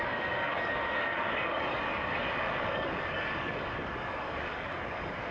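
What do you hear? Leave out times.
Airbus A320 airliner's twin turbofan engines running at takeoff power during the takeoff roll.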